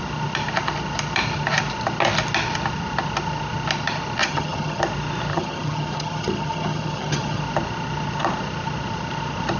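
Hand screwdriver working a screw into a high-density polyethylene (HDPE) robot base plate: sharp, irregular clicks and ticks of the tool on the screw and plate. A steady hum runs underneath.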